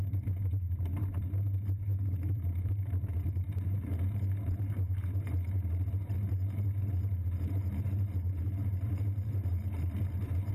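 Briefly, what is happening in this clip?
Steady low rumble of wind and road vibration picked up by a GoPro Hero 2 in its housing on a moving bicycle's seat post, with street traffic mixed in.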